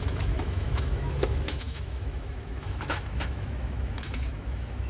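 Metal hand tools clinking and rattling against each other in a plastic tray as hands rummage through them: a handful of sharp, irregular clinks over a steady low background rumble.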